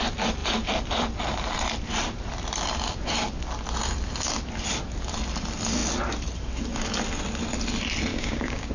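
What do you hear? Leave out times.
Kitchen knife sawing back and forth through a raw salmon fillet on a plastic cutting board, a long run of quick rasping strokes.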